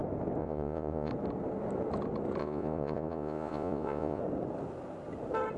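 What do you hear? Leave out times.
Steady wind rushing over the action camera's microphone on a moving electric scooter, mixed with road noise.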